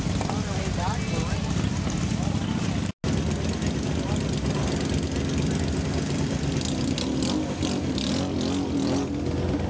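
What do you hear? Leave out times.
Cruiser and touring motorcycle engines rumbling steadily as bikes ride slowly past through a crowded street, under the chatter of a large crowd.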